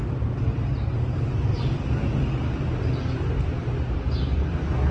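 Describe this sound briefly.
Steady low rumble of city traffic, with scattered short high chirps.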